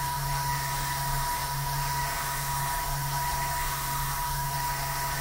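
Small electric motor of an RC dump truck's bed-lift actuator running steadily with an even electric hum, lowering the dump bed.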